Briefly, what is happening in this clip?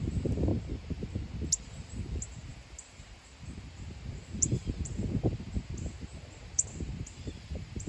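Wind gusting unevenly on the microphone as a low rumble, with many short, high bird chip notes scattered throughout.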